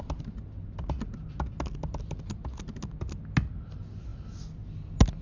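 Typing on a computer keyboard: a quick, uneven run of keystrokes for nearly four seconds, then one louder click about five seconds in.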